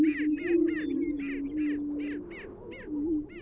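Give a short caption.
Greater prairie-chickens displaying on a lek.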